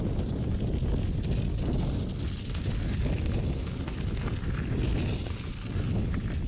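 Wind buffeting the microphone of a camera on a moving bicycle, a steady low rumble, with scattered small clicks and rattles from the bike rolling over a snowy dirt track.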